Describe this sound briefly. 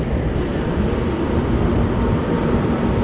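Inclined moving walkway (travelator) running, heard from on board: a steady mechanical rumble.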